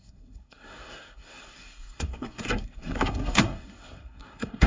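A van's rear door being unlatched and swung open: a run of metal clicks and rattles from about two seconds in, then a louder knock near the end.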